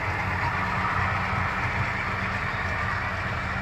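Model railroad freight cars rolling past on the layout track, a steady running noise of metal wheels on rail.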